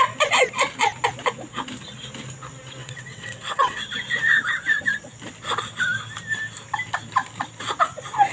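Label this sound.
laughter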